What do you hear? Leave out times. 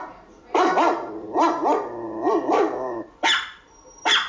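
Pet dog barking again and again in short sharp barks, in play as it is handled.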